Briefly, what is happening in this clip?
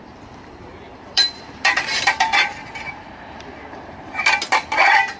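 Steel practice blades of a messer and a sword-and-buckler clashing in sparring.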